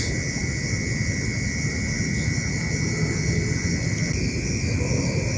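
Crickets and other night insects calling: a high, pulsing trill over a steady lower drone, which steps slightly higher about two-thirds through. A brief rustle sounds at the very start.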